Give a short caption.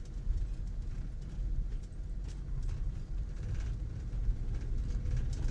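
Motorhome driving slowly over a rough gravel track, heard from inside the cab: a steady low rumble from the engine and tyres, with loose fittings rattling and clicking.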